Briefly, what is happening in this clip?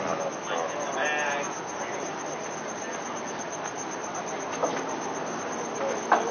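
A steady, high-pitched insect chorus with a fine fast pulse, with a few faint voices and a couple of sharp clicks under it.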